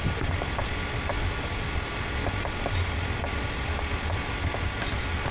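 Computer mouse clicking, irregular sharp clicks a couple of times a second, over a low steady hum.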